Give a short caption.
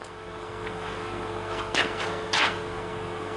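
Electric arc welder tacking steel.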